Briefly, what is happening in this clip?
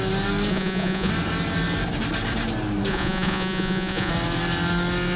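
Rally car's engine driven hard.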